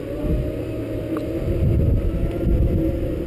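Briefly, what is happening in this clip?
Segway personal transporter's electric drive whining steadily as it rolls along, its pitch wavering slightly.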